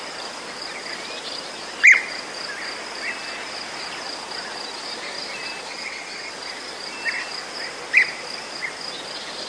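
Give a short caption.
Outdoor ambience of crickets chirring steadily in a fine pulsing rhythm, with scattered short bird chirps. A few faint low calls come and go, and two sharp clicks stand out.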